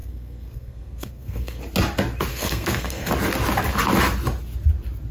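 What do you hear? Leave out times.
A clear plastic zip bag crinkling and rustling as it is handled.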